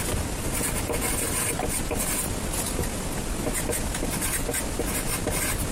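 Pencil writing on paper: faint, irregular scratching strokes.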